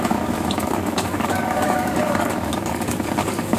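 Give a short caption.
Water poured from a plastic jug pattering and splashing onto aglonema leaves and potting soil, running down onto the pots below.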